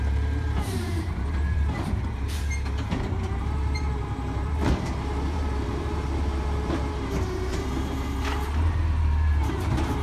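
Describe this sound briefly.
Natural-gas side-loading garbage truck idling while its hydraulics work and the engine's pitch rises and falls, with about ten clanks and bangs as a yard-waste cart is lifted and dumped into the hopper.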